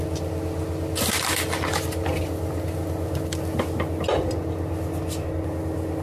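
A plastic zip-top bag crinkles and rustles for about a second as shredded cheese is taken from it and scattered, then a single sharp clink of cookware against the frying pan a few seconds later, over a steady low hum.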